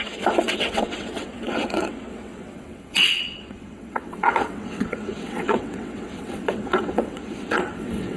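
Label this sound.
hand tools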